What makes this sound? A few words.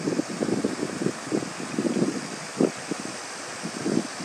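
wind noise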